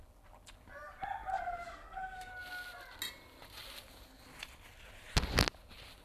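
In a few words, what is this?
rooster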